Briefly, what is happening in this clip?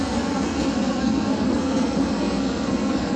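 Cars of a CPKC freight train rolling past.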